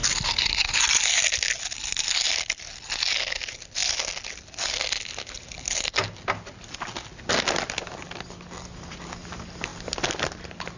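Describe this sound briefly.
Loud crunching and chewing of potato chips, with the crinkle of a chip bag as a hand rummages in it; irregular crunches and rustles.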